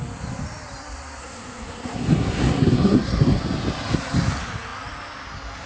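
Wind gusting against the microphone, strongest from about one and a half to four and a half seconds in, over the faint high whine of a small quadcopter drone's propellers.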